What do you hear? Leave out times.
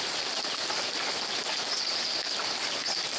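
Light rain pattering steadily, with many small drop ticks and a few faint high bird chirps.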